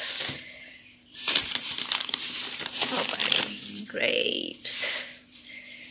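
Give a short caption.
Plastic food packaging crinkling and being torn open, in several rustling bursts.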